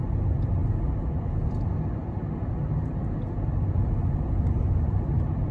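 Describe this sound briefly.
Steady low rumble of road and engine noise inside the cabin of a car cruising along a highway.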